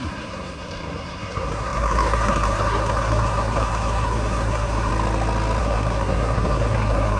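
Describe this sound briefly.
JCB 3DX backhoe loader's diesel engine running and revving as the machine works.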